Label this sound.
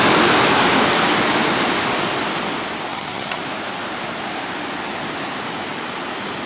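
stream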